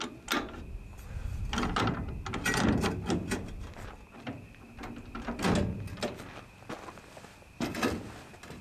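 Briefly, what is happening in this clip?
Aluminium tailgate-ladder brackets and steel hitch pins being handled and worked by hand, giving an irregular run of sharp metallic clicks, clacks and rattles with short pauses between them.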